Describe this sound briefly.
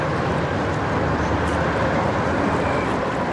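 Steady low rumble of distant motor traffic, even and unbroken.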